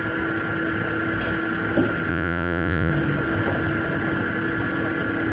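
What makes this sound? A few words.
hum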